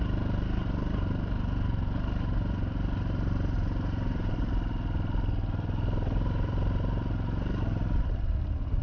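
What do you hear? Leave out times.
Minsk X250 motorcycle's single-cylinder engine running steadily under way on a dirt track.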